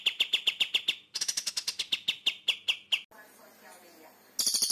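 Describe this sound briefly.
Recorded songs of a kapas tembak bulbul and a crested jay (cililin) played back as a songbird training track.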